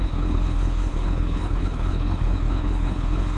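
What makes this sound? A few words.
motorcycle engine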